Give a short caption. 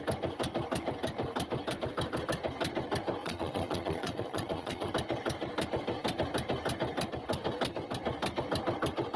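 Small fishing boat's engine running steadily, with a rapid, even throbbing beat that does not change.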